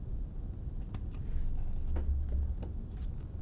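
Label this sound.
paper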